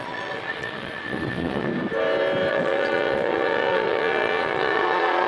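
Diesel switcher locomotive's horn blowing a sustained chord. It eases off for under a second about a second in, with the locomotive's rumble showing through, then sounds fully again from about one and a half seconds in.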